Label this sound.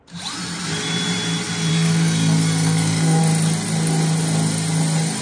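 cordless drill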